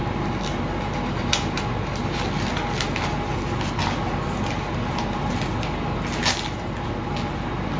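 Steady background hum with scattered light clicks and scratches from a hobby knife and hands working on a laminated foam model-aircraft wing.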